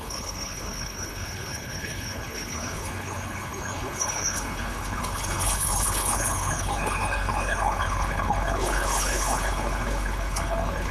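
An emergency vehicle's siren wailing, rising and falling in pitch over street traffic. A low traffic rumble grows louder about four and a half seconds in.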